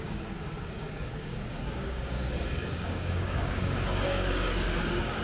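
A car driving past on a city street, its engine and tyre noise swelling to a peak about three and a half seconds in and then easing off.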